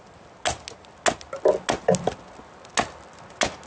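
Hults Bruk Almike hatchet chopping a point onto the end of a green alder stake held upright on a chopping block: about six sharp chops, roughly one every second or less, with fainter knocks between them.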